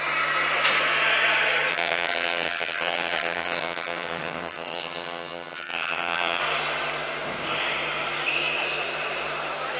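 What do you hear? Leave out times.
Many voices of players and spectators talking and calling out, echoing in a large sports hall, with a few dull thumps.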